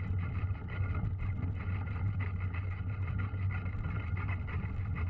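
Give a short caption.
Mountain bike ridden at speed over a snowy, muddy trail: a steady low rumble of wind and tyre noise on the camera's microphone, with a constant patter of small rattles and ticks from the bike.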